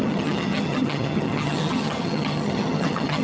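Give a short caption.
A passenger train's coaches rolling past close by, a steady rumble with continual clickety-clack of wheels over rail joints and switches.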